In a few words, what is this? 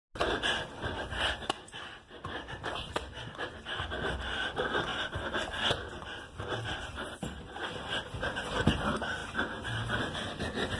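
panting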